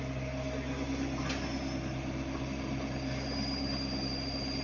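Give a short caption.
Hyundai R80-7 mini excavator's diesel engine running steadily while it digs and swings.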